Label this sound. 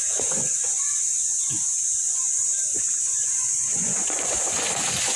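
ambient noise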